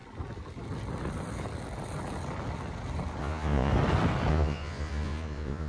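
Motorcycle riding at road speed: wind rushing over the microphone over the engine and tyre noise. It swells for about a second, about three and a half seconds in.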